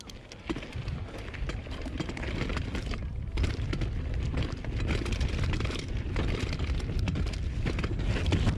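Mountain bike riding fast over a dirt trail: a steady low wind rumble on the camera microphone, with tyre noise and frequent sharp rattles and clicks as the bike jolts over bumps. Near the end the bike crashes.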